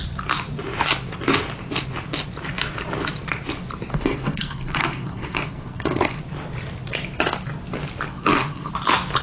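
Biting and chewing a raw carrot stick: a run of sharp, irregular crunches.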